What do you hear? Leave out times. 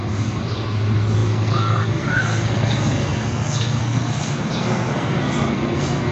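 Birds calling.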